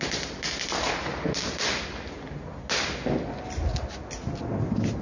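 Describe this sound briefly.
Fireworks going off.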